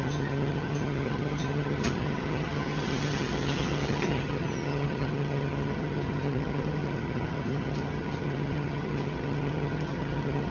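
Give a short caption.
Steady drone of a city bus's Cummins Westport ISL-G natural-gas engine idling, heard from inside the bus.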